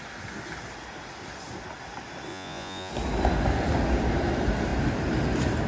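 Low rumble of a passing vehicle, growing suddenly louder about two and a half seconds in.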